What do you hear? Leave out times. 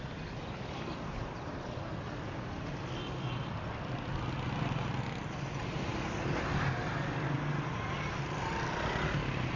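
Motorcycle ride through city traffic: the bike's engine running under a steady rumble of road and traffic noise.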